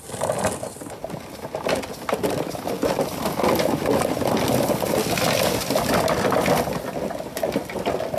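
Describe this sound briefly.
Slider trike rolling fast over bumpy grass.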